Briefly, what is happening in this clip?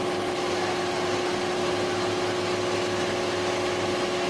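Multi-needle rotary hook quilting machine running at speed: a steady, rapid mechanical chatter from its needles and hooks, with a few steady tones running through it.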